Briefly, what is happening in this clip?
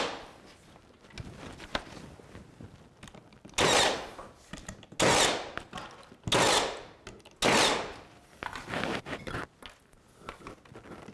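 Nail gun firing repeatedly as nails are shot through flexible crown moulding into the wall.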